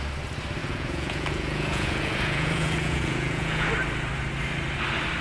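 Steady low engine hum of street traffic, with vehicles swelling past. A couple of brief clicks come about a second in.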